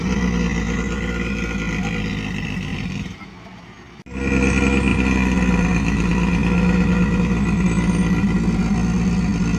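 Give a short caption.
Engine of a flatbed truck loaded with pine logs running steadily under load.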